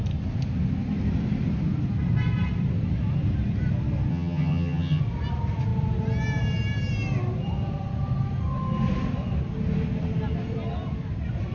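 Crowd of people talking, many voices overlapping over a steady low rumble. A short, high-pitched cry with a wavering pitch rises above the chatter about six seconds in.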